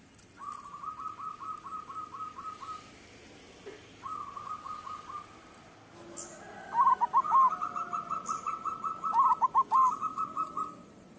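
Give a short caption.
Zebra doves (perkutut) cooing, phrase after phrase: fast rolling strings of short notes alternate with louder, falling coo notes, with short pauses between the phrases.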